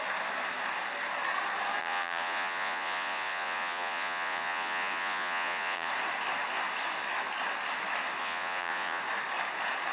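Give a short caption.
Large audience applauding steadily in a reverberant concert hall.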